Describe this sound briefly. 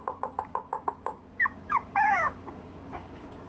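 Puppy giving short, high whimpers and whines now and then.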